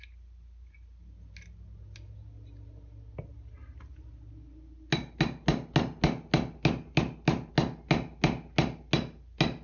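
Small brass-and-nylon hammer tapping a roll pin into a Sig Sauer P226 slide: a fast, even run of sharp taps, about four a second, starting about halfway through.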